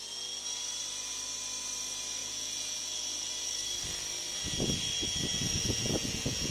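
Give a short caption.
Electric tandem-rotor model helicopter with two T-Rex 550 rotor heads spinning up from rest.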